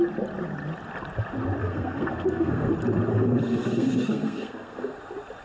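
Scuba diver breathing underwater through a regulator: exhaled bubbles gurgling, with a short hiss of inhalation about three and a half seconds in.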